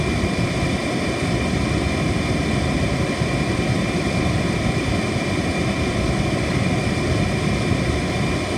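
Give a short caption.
Air conditioner running steadily: an even rush of air with a low hum underneath and several faint steady tones above it.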